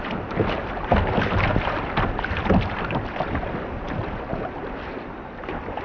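River water rushing and splashing around a kayak, with many small irregular splashes and knocks, slowly fading.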